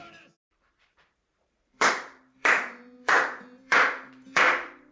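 A man clapping his hands in a steady rhythm: five sharp claps about two-thirds of a second apart, starting about two seconds in, with a sixth right at the end, each followed by a short echo.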